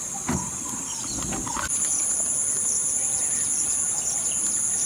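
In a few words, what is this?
insects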